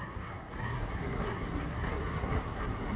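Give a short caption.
Wind buffeting the microphone of a handlebar-mounted camera on a moving road bike.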